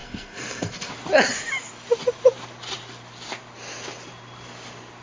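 Dog mouthing and chewing a plush rope toy on the floor. A loud short sound comes about one and a half seconds in, then three quick short squeaks.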